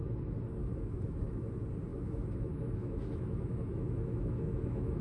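Steady low rumble of a running car heard from inside the cabin.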